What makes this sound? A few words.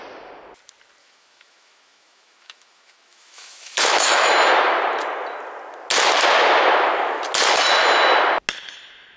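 rifle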